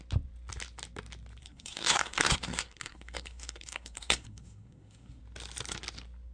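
Wrapper of an Upper Deck 2017-18 Series 2 hockey card pack being crinkled and torn open. The crinkling is loudest about two to two and a half seconds in and comes again near the end, with a few sharp taps between.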